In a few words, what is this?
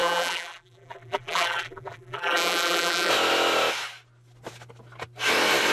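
hammer drill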